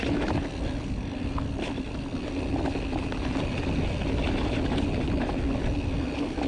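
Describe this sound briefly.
Giant Trance Advanced mountain bike descending a dirt trail at speed: tyre rumble and frame and suspension rattle under heavy wind buffeting on the camera microphone, with a steady buzzing tone throughout.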